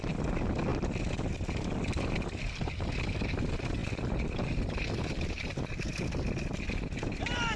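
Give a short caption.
Wind rushing over the microphone and a vehicle running as it keeps pace with a running bullock cart.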